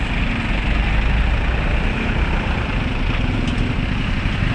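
Heavy diesel tow-truck engine idling steadily.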